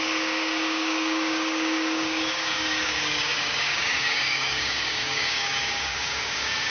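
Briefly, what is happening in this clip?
Angle grinder with a cut-off disc running steadily while cutting through a stainless steel trowel blade, a steady motor whine over the grinding noise.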